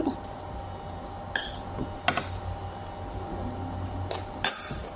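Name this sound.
spoon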